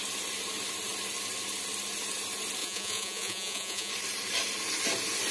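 Onion-tomato masala sizzling steadily as it fries in a pressure cooker. From about four and a half seconds in, a steel spatula stirs it, scraping against the metal pot.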